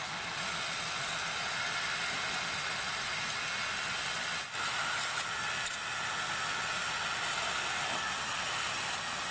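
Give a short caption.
Wood lathe running steadily while a hand chisel cuts a spinning wooden spindle: a continuous even hiss and whir from the motor and the cut.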